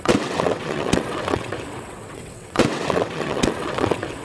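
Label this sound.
fireworks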